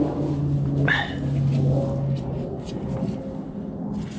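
Aircraft passing overhead: a steady low drone, with a short sharp sound about a second in.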